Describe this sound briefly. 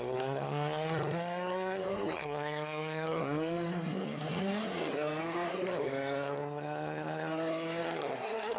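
Supercar engine running low and steady.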